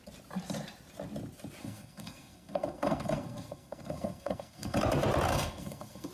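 Hand-turned hole saw grinding and rasping into drywall as it is twisted back and forth, with two louder stretches of rapid scraping, about halfway through and shortly after. The saw is being pressed far harder than it needs to be.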